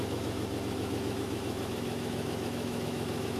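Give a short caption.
2002 Isuzu Rodeo's 3.2-litre V6 started up, catching almost at once.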